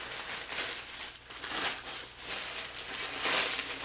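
Plastic-backed disposable diaper crinkling and rustling as hands handle and smooth it, with a louder rustle near the end.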